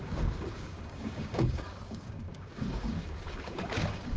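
Wind buffeting the microphone over small waves lapping against a boat's hull, with a couple of brief knocks about one and a half seconds in and near the end.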